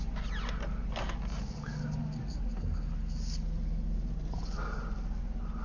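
Mercedes-Benz R129 500SL's V8 engine idling steadily, heard from inside the cabin, with a few faint clicks.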